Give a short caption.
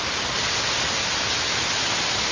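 Steady, even hiss of wind ambience, without gusts or changes.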